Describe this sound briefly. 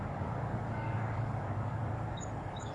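Diesel freight locomotive rumbling low and steady, growing louder as the train approaches. A small bird chirps a few times.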